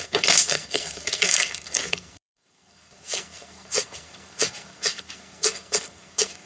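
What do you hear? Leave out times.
Hands tearing and squeezing iceberg slime with a dried crust.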